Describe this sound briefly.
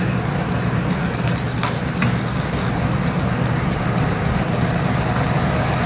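Battery-powered robotic fish toys swimming in a plastic basin of water, their tails flicking in a fast, steady patter of small clicks and splashes.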